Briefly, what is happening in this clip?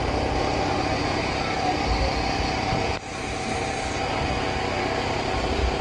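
Steady mechanical hum with hiss, engine-like, with a few soft low thumps.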